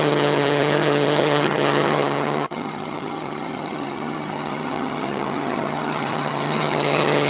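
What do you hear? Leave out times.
Fedders 7500 BTU window air conditioner running with its compressor on and its fan on low speed.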